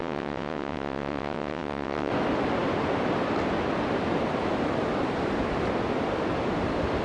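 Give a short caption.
Wind rushing steadily through tall gum trees, an even noise with no distinct events.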